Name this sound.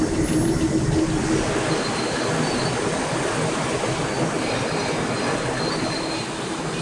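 factory machinery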